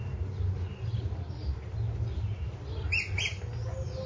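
Small birds chirping in the background, with two sharp, high chirps a fraction of a second apart about three seconds in, over a steady low rumble.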